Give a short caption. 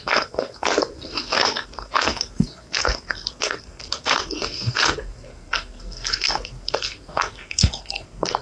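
Close-miked chewing of gummy candy.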